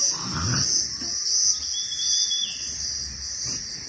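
Insects chirring steadily in a high, pulsing drone, with a soft low bump about half a second in.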